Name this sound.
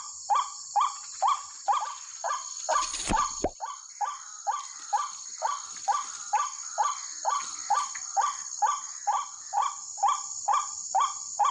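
waterhen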